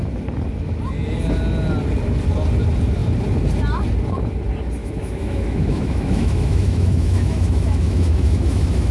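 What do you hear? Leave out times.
A 1926 tram motor car running along its rails, heard from its open front platform.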